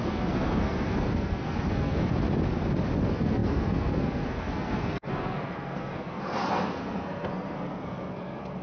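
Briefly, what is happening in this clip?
Wind on the microphone over waves at a clifftop above the sea.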